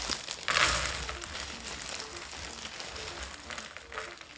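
Plastic bag crinkling as cardboard jigsaw puzzle pieces are poured out of it onto a table. The pieces come out in a loud rush just under a second in, then keep trickling and sliding out more quietly.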